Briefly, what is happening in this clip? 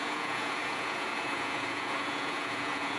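Electric hand mixer on its stand running steadily at a constant speed, its beaters whipping egg-and-sugar sponge cake batter in a plastic bowl, with an even motor hum.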